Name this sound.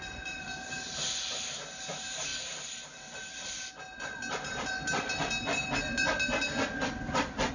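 steam train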